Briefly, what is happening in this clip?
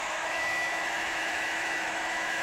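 Handheld hair dryer running steadily, a loud rush of air with a high motor whine, blowing wet acrylic paint outward across the canvas in a Dutch pour.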